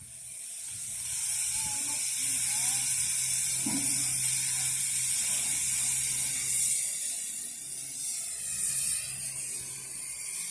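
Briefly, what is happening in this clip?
Narrow-gauge steam locomotive venting steam.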